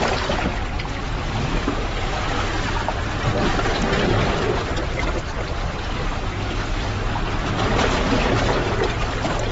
Fort St Jean, Prom. Louis Brauquier, Marseille - sea flux